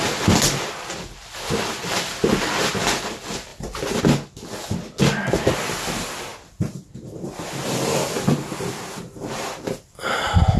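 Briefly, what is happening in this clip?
Plastic bubble wrap and crumpled paper packing rustling and crackling as a coilover shock is rewrapped and boxed and a cardboard box is opened, with irregular knocks of the box and parts being handled.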